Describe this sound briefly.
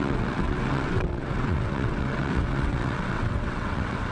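Offshore racing powerboat running flat out.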